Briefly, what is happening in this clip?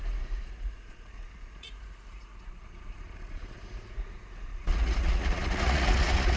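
Motorcycle riding noise from a camera mounted on the bike: steady rushing wind with engine and tyre noise underneath.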